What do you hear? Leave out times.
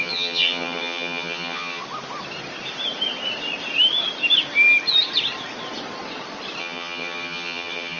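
Small birds chirping in several short bursts of quick, curving notes, over a steady outdoor background hiss.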